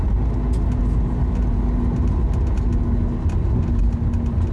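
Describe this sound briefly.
Boeing 737 MAX cabin noise from a window seat after touchdown: the CFM LEAP-1B engines and airflow make a steady roar with a held hum.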